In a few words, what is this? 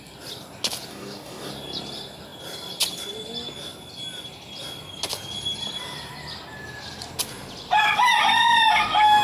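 rooster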